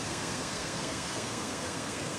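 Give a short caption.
Ocean surf breaking, a steady rushing roar of waves.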